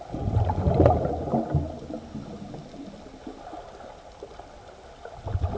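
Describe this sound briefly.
Underwater sound through a scuba diver's camera housing.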